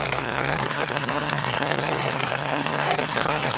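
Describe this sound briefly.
Onboard sound of an open-cockpit turbocharged track car at speed: heavy wind rush over the cockpit with a steady engine note underneath.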